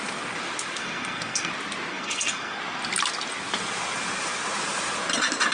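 Steady rush of flowing stream water, with a few faint ticks. Near the end comes a quick cluster of light metallic clinks as a stainless steel cup's folding wire handle is gripped and lifted.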